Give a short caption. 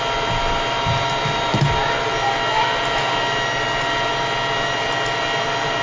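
Steady electrical hum with several faint steady tones.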